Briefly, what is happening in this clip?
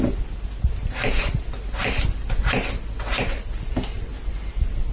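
Kitchen knife slicing raw potatoes on a wooden cutting board.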